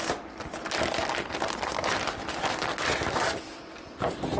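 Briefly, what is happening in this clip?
Cross-stitch pattern leaflets being handled: irregular rustling and crinkling of paper as the sheets are picked up and shuffled.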